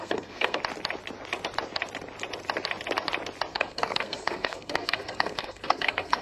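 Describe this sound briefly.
Footsteps crunching through snow.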